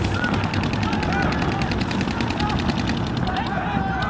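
Paintball markers firing in fast, steady streams, many shots a second, with no letup.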